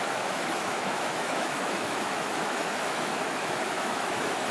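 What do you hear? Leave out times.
River rapids rushing over rocks: a steady, even rush of whitewater.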